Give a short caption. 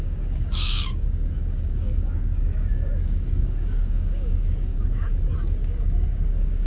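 Outdoor waterfront ambience.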